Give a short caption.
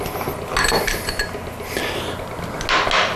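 Metal waterblasting pump parts, the plungers and fittings, being handled and set down on a wooden tabletop: a few sharp clinks and knocks.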